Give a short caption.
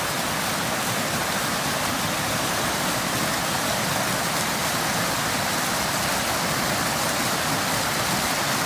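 Rushing creek water.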